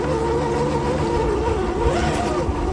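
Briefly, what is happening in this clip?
Electric motor and gear drive of an RC rock crawler whining under throttle: a few short blips.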